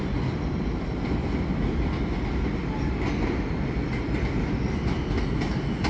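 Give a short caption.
A New York City Subway 4 train of R142-series cars arriving on the elevated tracks with a steady rumble.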